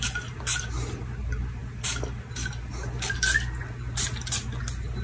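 Several short, faint sprays from a Creed Aventus perfume atomizer, each a brief hiss, spaced irregularly over a few seconds, over a low steady hum.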